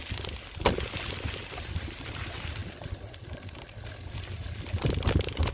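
Mountain bike being ridden over a rough, rooty trail: steady wind rumble on the microphone with the bike clattering over bumps, a sharp knock about a second in and a busier run of rattles near the end.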